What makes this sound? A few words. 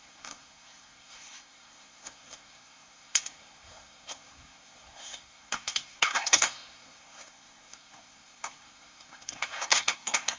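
metal parts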